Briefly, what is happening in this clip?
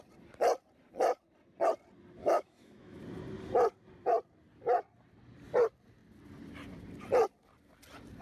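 Black Russian Terrier barking repeatedly at the other dogs' rough play, about two dozen deep single barks, alone or in quick runs of two or three.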